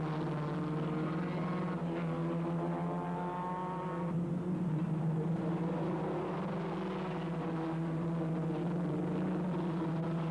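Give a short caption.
Single-seater racing car engines running at full race pace, their pitch rising and falling as the cars brake and accelerate through the corner, with several cars heard at once.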